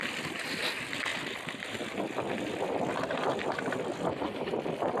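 Bicycles being ridden along a road: steady tyre and riding noise with scattered small ticks and rattles, and wind on the microphone.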